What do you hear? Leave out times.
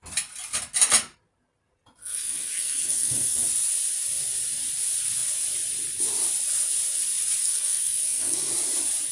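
Kitchen tap running into a stainless steel sink as dishes and a cutting board are rinsed. The flow is shut off and turned on again a few times, and there are a few short knocks of items handled in the sink.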